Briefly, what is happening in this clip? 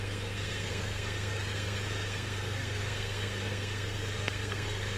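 Steady low mechanical hum of a film projector running, with no change in pitch or level.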